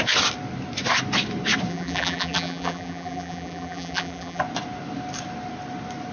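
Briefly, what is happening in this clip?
Small plastic Nendoroid figure parts clicking and tapping as arms and hands are pulled off and pushed back onto the figure. The clicks are faint and scattered.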